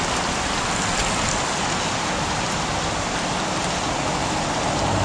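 Steady rushing of a small creek flowing over rocks. A low hum comes in near the end.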